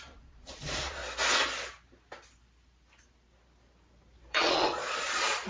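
Hard, noisy exhalations from a man straining through a set of weighted dips. One breath comes about half a second in, then a pause, then a longer, louder breath near the end that finishes in a short low grunt.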